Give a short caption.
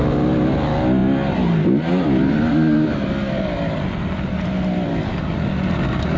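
Motocross bike's single-cylinder engine being ridden hard round a dirt track, its pitch repeatedly rising and falling as the rider opens and shuts the throttle and shifts gears through the corners and straights.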